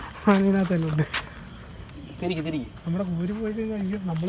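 Crickets at night: a steady high-pitched insect buzz, with a cricket chirping in short runs of three or four pulses, several times.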